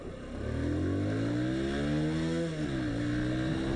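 Hero Honda CBZ's 156cc single-cylinder four-stroke engine accelerating at full throttle, its revs climbing in first gear. The revs drop with an upshift about three seconds in, then start rising again.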